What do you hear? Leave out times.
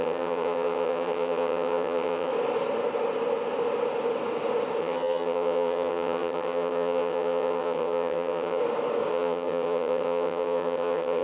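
British Rail Class 91 electric locomotive humming steadily as it stands at the platform and begins to pull away slowly.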